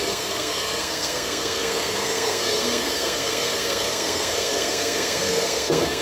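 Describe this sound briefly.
Handheld hair dryer blowing steadily on hair as it is brushed through, with a faint steady hum under the rush of air.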